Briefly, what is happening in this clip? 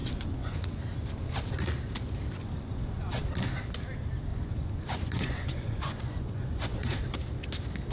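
A lacrosse ball thrown hard against a concrete wall and caught in a lacrosse stick.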